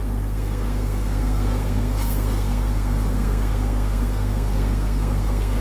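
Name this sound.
hum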